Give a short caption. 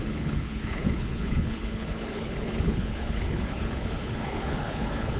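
Wind rumbling over a bike-mounted action camera's microphone, mixed with the hum of tyres rolling on asphalt; a steady low roar that swells in gusts.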